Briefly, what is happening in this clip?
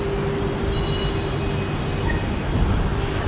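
City street traffic.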